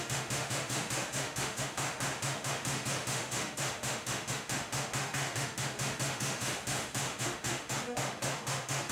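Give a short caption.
Wooden meat mallet pounding slices of pork loin on a cutting board.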